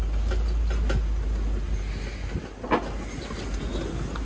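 Open-sided safari truck driving along, a steady low rumble with faint rattles and one sharper knock just under three seconds in.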